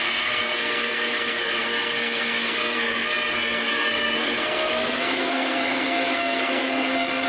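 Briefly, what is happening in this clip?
High-speed countertop blender running on its automatic blend cycle, processing a liquid sauce.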